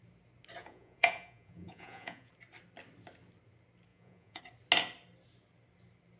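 Metal spoon clinking and scraping against a cooking pot while stirring small fish and vegetables. Two sharp clinks stand out, about a second in and about five seconds in, with softer scrapes and taps between them.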